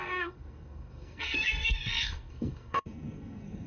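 A cat yowling twice: a rising-and-falling call right at the start, then a louder, harsher yowl about one and a half seconds in. A short sharp click follows about three seconds in.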